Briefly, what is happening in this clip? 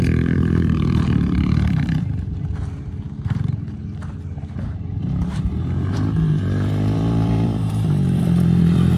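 Honda CRF110 pit bike's small single-cylinder four-stroke engine revving up and down repeatedly while being ridden on dirt and up a hill.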